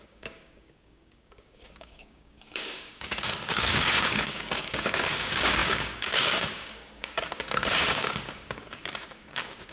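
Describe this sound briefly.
Large plastic toy building blocks and marble-run pieces clattering and knocking together as hands rummage through a pile of them: irregular taps and clicks.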